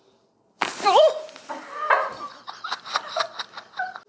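A woman's sliding vocal cry about a second in, then a quick run of sharp clicks and smacks from a chiropractic adjustment on a treatment table.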